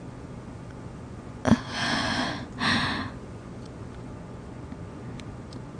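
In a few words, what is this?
footsteps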